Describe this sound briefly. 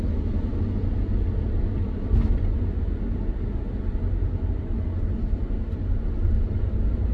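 Steady low rumble of a vehicle driving on a wet motorway, heard from inside the cabin: engine and tyre noise on the rain-soaked road.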